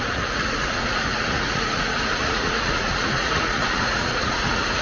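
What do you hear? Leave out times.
Wooden roller coaster trains running over the track: a steady rushing rumble that grows slightly louder.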